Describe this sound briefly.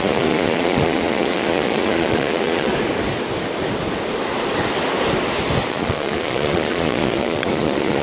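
Ocean surf breaking and washing up the beach in a steady, continuous rush, with wind buffeting the microphone.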